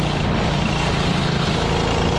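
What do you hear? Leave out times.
Go-kart engine heard onboard, running hard through a lap of a wet track.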